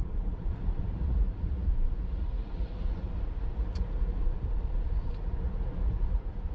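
Steady low tyre and road rumble inside the cabin of an electric Tesla Model S Plaid driving on a rain-wet road at about 35 mph.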